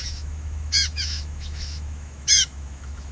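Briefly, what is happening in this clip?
Male satin bowerbird calling during his courtship display.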